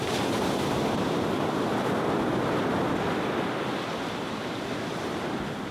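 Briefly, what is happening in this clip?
Ocean surf breaking on a beach, rising and falling in about three long surges of wash, with wind on the microphone.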